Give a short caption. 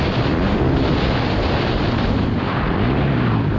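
Motocross bike engine running hard at full throttle, its pitch climbing steeply with each burst of acceleration and dropping off between, several times over, with heavy wind noise on the microphone.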